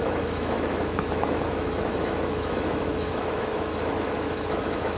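Steady machine drone with a constant mid-pitched hum and a low hum under it, holding an even level, with two light clicks a little over a second in.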